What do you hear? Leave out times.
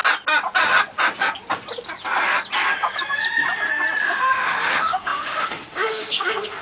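Several hens clucking and squawking.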